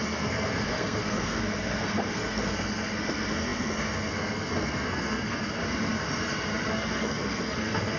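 Grain hopper wagons rolling steadily past at speed: a continuous loud rumble of steel wheels on the rails.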